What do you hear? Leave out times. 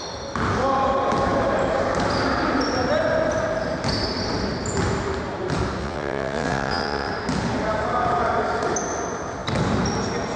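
Live basketball play in an echoing gym hall: players' voices calling out, the ball bouncing on the hardwood floor, and many short, high sneaker squeaks.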